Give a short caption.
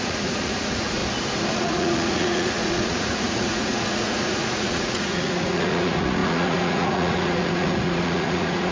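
Haas VM3 CNC vertical machining center running, cutting a mold plate under flood coolant: a steady whir of spindle and machine with the hiss of coolant spray.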